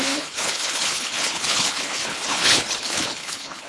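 Clear plastic bag around a packed saree crinkling and rustling as it is handled and lifted, with louder crackles about one and a half seconds in and again near three seconds. A brief voice sound comes at the very start.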